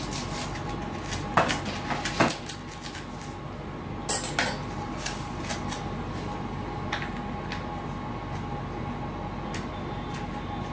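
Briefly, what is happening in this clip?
Scattered light knocks and clatter of tools and parts being handled and set down on a workbench, over a steady background hum with two faint steady tones.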